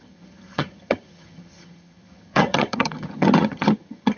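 Welding cables and their metal clamps being picked up and handled on a plastic table: two sharp knocks about half a second in, then a loud run of knocks and clatter, and a last short clatter near the end.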